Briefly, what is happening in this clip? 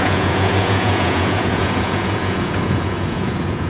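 Case IH CVX 1195 tractor engine running under load with its disc mowers cutting grass, a steady engine hum under a rushing noise. It grows louder as the tractor approaches and is loudest as it passes close by.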